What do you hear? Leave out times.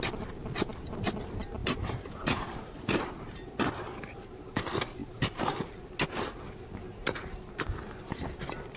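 Rapid, irregular clinks and knocks of stones and gravel being handled, some ringing briefly.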